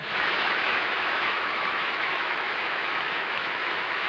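Studio audience applauding: steady clapping that swells up within the first half second and then holds.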